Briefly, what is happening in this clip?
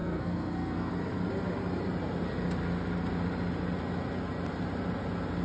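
Allis-Chalmers farm tractor engine running steadily at a constant speed, with an even low pulsing note.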